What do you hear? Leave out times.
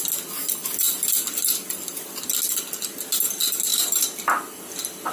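Granulated sugar being tipped from a glass bowl into a metal pot.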